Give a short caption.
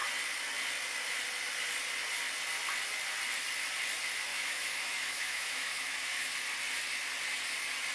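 Bianchi Oltre road bike's rear wheel spinning on a Technogym Spin Trainer roller: a steady whirring hiss with a constant high whine.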